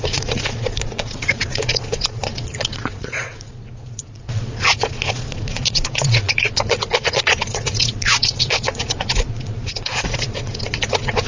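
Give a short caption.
Close-miked chewing of raw marbled tuna: dense wet mouth clicks and smacks, with a steady low hum underneath.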